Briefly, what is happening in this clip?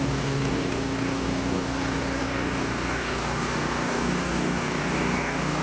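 A Briggs & Stratton 208cc single-cylinder four-stroke engine on a two-stage snowblower runs steadily on its first start.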